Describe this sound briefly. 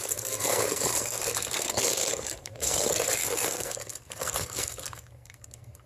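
Clear plastic bag crinkling around a chrome exhaust tip as it is handled and turned.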